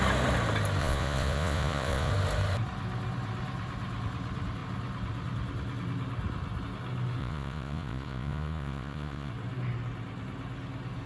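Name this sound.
diesel engine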